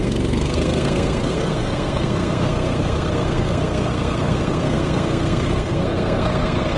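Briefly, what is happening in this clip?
Coleman CT200U-EX minibike's 196cc single-cylinder engine running at speed during a top-speed run, with wind noise on the microphone.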